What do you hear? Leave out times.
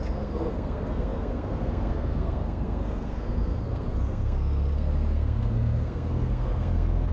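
Outdoor town-centre ambience.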